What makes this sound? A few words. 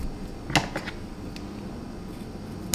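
comb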